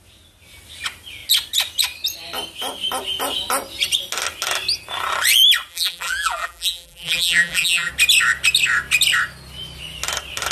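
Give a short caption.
Javan myna singing.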